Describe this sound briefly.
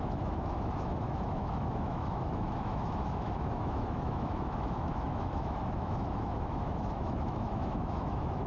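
Steady running noise of a car on the road, engine and tyre noise holding an even level throughout.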